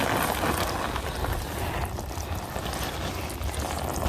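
Water pouring from a metal watering can's spout onto weed-barrier fabric and soil, a faint steady splashing.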